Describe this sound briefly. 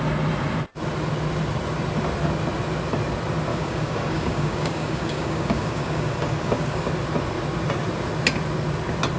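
Steady low hum, with scattered knocks and clinks of a wooden spatula against a nonstick frying pan.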